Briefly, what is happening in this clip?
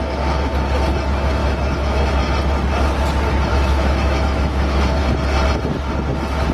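A ferry's diesel engine running steadily under way, heard from on board.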